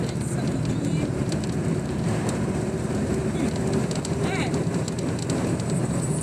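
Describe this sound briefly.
A vehicle driving on a dirt road: steady engine and road noise, with a few short high chirps over it.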